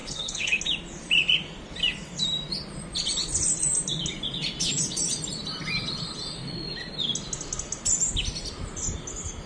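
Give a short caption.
Dawn chorus: several birds singing at once, with overlapping high chirps, whistled phrases and rapid trills.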